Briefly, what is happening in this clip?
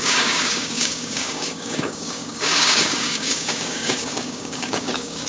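Wet, soapy sponges being squeezed in pine-cleaner suds.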